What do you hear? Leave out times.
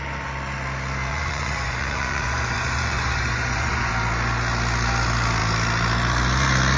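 New Holland 5630 tractor's diesel engine running steadily as it works the field.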